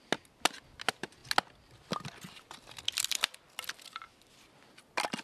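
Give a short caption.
Batoning firewood.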